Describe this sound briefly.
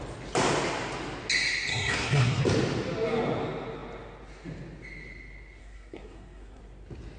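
A badminton rally in a large hall: sharp racket strikes on the shuttlecock and thuds of footfalls on the wooden court, coming in quick runs with short gaps between. The strikes echo in the hall.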